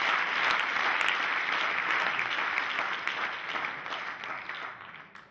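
Audience applauding, a dense clapping that fades away near the end.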